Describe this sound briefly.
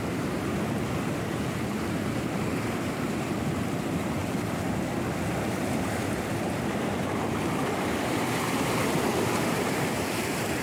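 Ocean surf breaking and washing over shore rocks.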